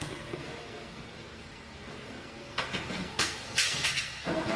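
Sheet-metal switchgear cabinet door being handled: a run of sharp metallic clicks and clanks about two and a half seconds in, after a couple of single clicks at the start.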